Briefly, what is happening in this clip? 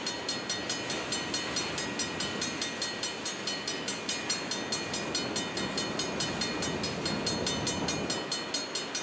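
Freight train of covered hopper cars rolling past: a steady rumble and clatter of steel wheels on the rails, with a fast, regular clicking.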